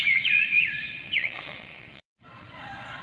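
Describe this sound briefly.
Common ioras (Aegithina tiphia) calling in short bursts of clear whistles that slide downward.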